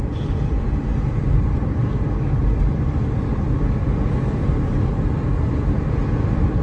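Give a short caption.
Steady road and engine noise of a car being driven, heard from inside the cabin as an even low rumble, with a short clatter late on.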